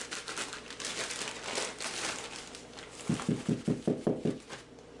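Plastic zip-top bag of flour crinkling and rustling as chicken pieces are shaken inside it to coat them. Then comes a quick run of about seven dull thumps as the bag is tapped to knock excess flour off the chicken.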